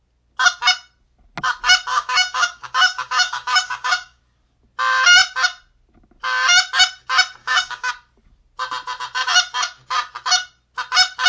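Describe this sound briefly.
A handheld goose call blown by a person, giving short honks and clucks in quick runs of several notes, with brief pauses between the runs.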